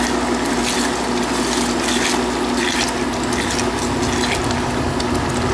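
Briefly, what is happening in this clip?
Picadillo in tomato sauce simmering in a pan: steady bubbling, with a few sharp pops from bursting bubbles.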